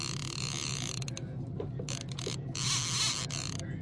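Trolling reel with a line counter clicking as a ratchet while a hooked king salmon is fought, the fish taking line against the drag. The clicking breaks off briefly a few times.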